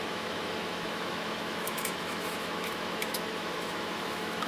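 Steady fan-like hum and hiss with a faint constant tone, with a few faint small ticks from handling the circuit board and solder wire.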